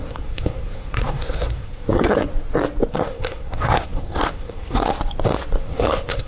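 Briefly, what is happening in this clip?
A person chewing a mouthful of matcha-covered shaved ice: a quick, uneven run of sharp crunches as the ice breaks between the teeth.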